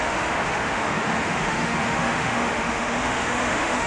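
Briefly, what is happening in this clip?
Steady loud roar of a Boeing 777-300ER's two GE90-115B turbofans at takeoff thrust, as the jet rolls, lifts off and climbs away, mixed with road traffic noise.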